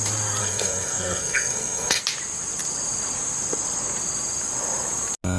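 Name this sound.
air rifle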